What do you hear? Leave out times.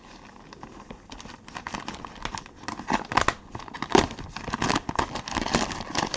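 Paper wrapping of a mailed package being torn open and crumpled by hand: irregular crackling rips and crinkles.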